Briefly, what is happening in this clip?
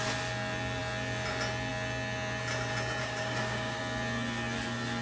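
Electric dog grooming clippers running with a faint, steady hum.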